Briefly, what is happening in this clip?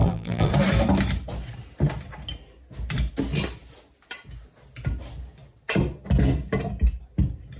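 Aluminium frame pieces, bolts and nuts of a chainsaw mill kit being handled and fitted together on a wooden workbench: irregular clinks, knocks and rattles in clusters with short pauses between.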